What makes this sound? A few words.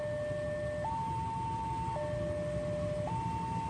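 level crossing alarm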